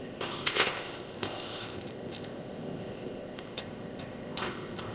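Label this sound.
sifter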